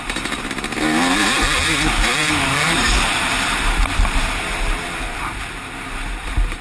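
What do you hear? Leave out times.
2009 Yamaha YZ250's single-cylinder two-stroke engine revving hard and backing off several times, its pitch rising and falling through the gears and between corners, heard from a helmet camera.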